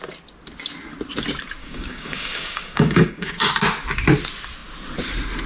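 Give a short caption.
Microfiber cloth wiping the inside of a car windshield with isopropyl alcohol: soft, uneven rubbing and scuffing with small clicks.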